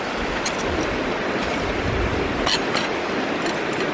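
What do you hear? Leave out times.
Steady rushing of a stream, with sharp clicks of metal tent pole sections knocking together.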